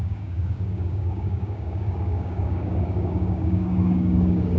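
Diesel locomotive hauling a cement freight train approaching, its engine a low steady drone that grows slowly louder.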